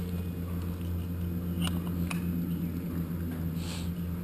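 Two small clicks and a brief hiss as a plastic fuel sampler cup is pushed up against the autogyro's fuel drain valve to draw a fuel sample, over a steady low hum.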